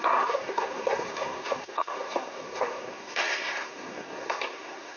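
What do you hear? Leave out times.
Chef's knife slicing a tomato on a wooden cutting board.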